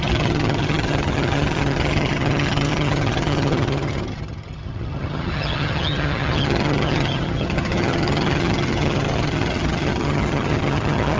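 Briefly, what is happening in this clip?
Go-kart engine running hard on an onboard camera, under a broad rushing hiss from wind and the wet track.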